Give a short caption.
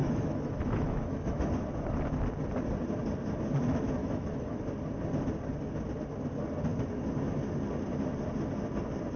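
Fairmont speeder car travelling along the rails, heard from inside its cab: a steady, loud running noise of the motor and wheels.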